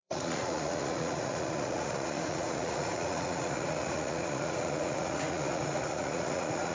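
Steady loud rushing noise of a pan of water with cubed tofu at a rolling boil on a gas stove, starting abruptly a moment in.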